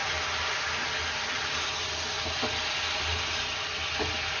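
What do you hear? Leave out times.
Small brinjals, potato chunks and onion frying in hot oil in a pan, with a steady sizzle while a spatula stirs and turns the pieces.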